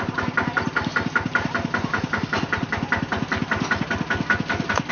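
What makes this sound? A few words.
engine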